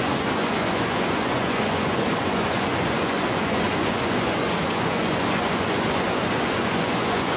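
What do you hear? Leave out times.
Whitewater rapids rushing loudly through large boulders: a steady, dense wash of water.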